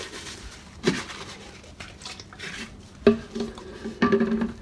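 Plastic over-ear headphones handled in a ceramic washbasin: a few light knocks of the headphones against the basin, about a second in and again after three seconds, with quieter handling and rustling between.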